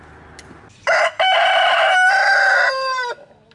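A rooster crowing once, starting about half a second in: a short first note, then a long held call whose pitch falls away at the end.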